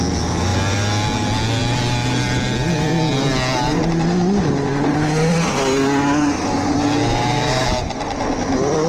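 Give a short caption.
Small scooter engines revving and running at speed, their pitch rising and falling with the throttle.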